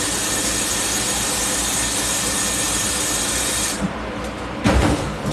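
Water running hard from a kitchen tap for about four seconds, starting and stopping abruptly, followed by a short knock a second later.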